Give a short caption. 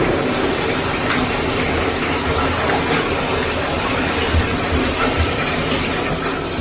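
Water running steadily into a bathtub as it fills.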